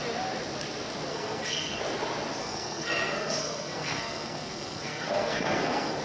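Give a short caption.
Voices and crowd noise echoing in a large hall, with several heavy thuds from a loaded barbell on a weightlifting platform during a 167 kg clean and jerk attempt.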